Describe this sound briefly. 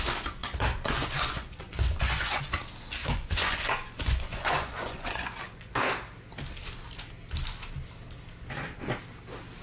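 Trading-card hobby box being opened and its foil card packs handled, with scattered knocks and cardboard rustling.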